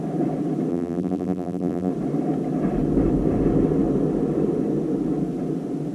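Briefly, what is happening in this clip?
Wind blowing on the camera microphone.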